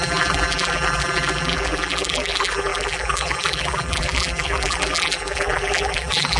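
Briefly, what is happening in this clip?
Steady rush of running water, with patches of low rumble.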